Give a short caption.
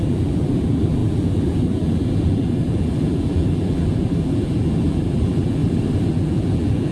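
Steady cabin noise of an Airbus A320 in flight: a constant low rumble of jet engines and airflow, heard from a window seat.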